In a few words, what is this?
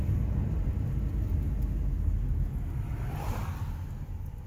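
car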